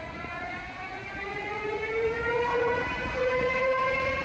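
Siemens Vectron (DSB Litra EB) electric locomotive accelerating: its traction converter and motors give a whine of several tones that slowly rises in pitch. It grows louder from about two seconds in.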